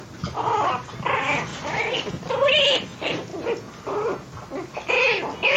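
Poodle puppies whining and yelping as they play, a string of short, faint, high-pitched cries.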